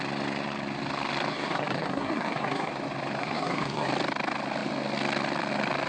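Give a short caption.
Helicopter's rotor and turbine engine running steadily with a layered hum of engine tones, lifting away after an aborted landing attempt and later flying low overhead.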